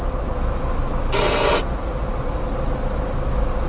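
Low, steady rumble inside the cabin of a car standing still at a junction, with a faint steady hum. About one and a half seconds in comes one brief pitched tone, about half a second long.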